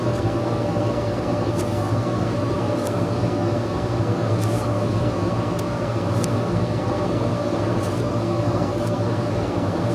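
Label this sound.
machine hum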